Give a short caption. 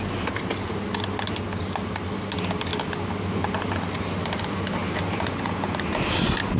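Hands handling plastic car door lock actuator assemblies and a latch cable: small scattered clicks and scrapes of plastic parts over a steady low hum.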